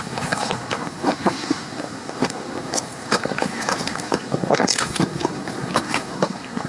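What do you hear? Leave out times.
Close-miked chewing of chocolate Oreo cream cake: irregular wet smacks and clicks of the mouth.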